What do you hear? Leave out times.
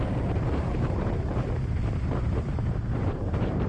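Twin-turbocharged Nissan 350Z's V6 engine running at a fairly steady pitch while driving, with wind buffeting the microphone.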